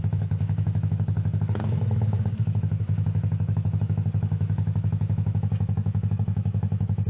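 KYMCO Xciting scooter's engine idling steadily through an open-pipe aftermarket exhaust with a Kronos midpipe, its note pulsing evenly. A single sharp click comes about one and a half seconds in.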